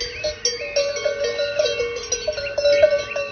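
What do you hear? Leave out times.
Brass cowbells on grazing cows' leather collars clanking unevenly as the cows move their heads to crop grass, each strike ringing on briefly, with a couple of short lulls.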